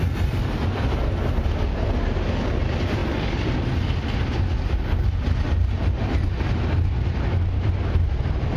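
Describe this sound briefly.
Double-stack container well cars of a freight train rolling slowly past. Their steel wheels make a steady rumble on the rails.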